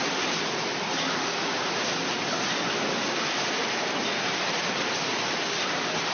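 Robotic bag palletizing line running: conveyor and machinery make a loud, steady, even rushing noise with faint irregular clatter.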